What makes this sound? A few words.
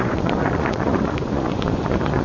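wind noise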